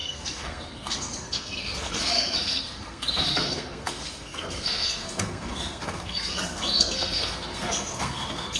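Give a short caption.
Caged finches chirping.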